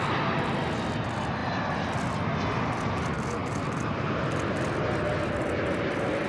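Embraer E195-E2 airliner's Pratt & Whitney PW1900G geared turbofans running at approach power as it flies past low with its gear down. It is a steady, loud jet rush, with faint whining tones that slide down in pitch over the last few seconds as it goes by.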